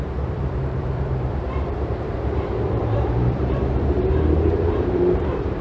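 Low engine rumble with a steady hum, growing louder from about two and a half seconds in and easing near the end.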